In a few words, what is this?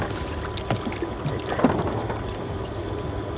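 fish splashing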